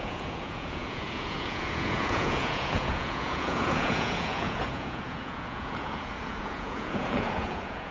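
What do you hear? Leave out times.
Road traffic noise.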